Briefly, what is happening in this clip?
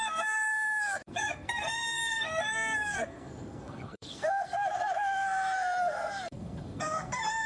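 Domestic chickens calling loudly again and again: drawn-out calls, many holding a steady note before dropping off, coming in bunches with short lulls between.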